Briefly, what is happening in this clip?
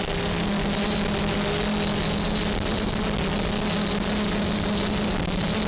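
Aosenma CG035 quadcopter's brushless motors and propellers humming steadily, heard close up from a camera strapped to the drone. The pitch shifts a little a few times, over heavy wind noise on the microphone.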